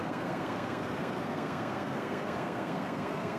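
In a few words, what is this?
creek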